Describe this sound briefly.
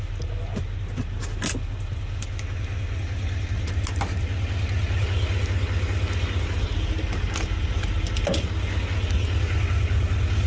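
Irregular clicks, crinkles and knocks of plastic clamshell packs and cardboard produce boxes being moved about by hand, over a steady low rumble.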